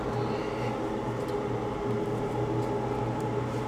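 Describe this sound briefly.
A steady machine hum, like a motor or fan running.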